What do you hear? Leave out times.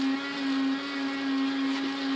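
VacMaster VWM510 wet/dry garage vacuum running steadily with a strong motor hum and hiss of air, its hose nozzle sucking up shattered oven-door glass.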